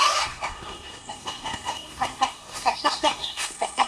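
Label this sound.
chicken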